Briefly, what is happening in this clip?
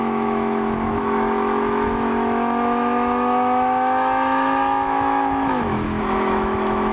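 Audi R8's V10 engine heard close up at the tailpipe through an aftermarket VelocityAP Supersport stainless-steel X-pipe exhaust, pulling and easing off on the move. Its note climbs and falls, with a sudden drop in pitch at each of several gear changes.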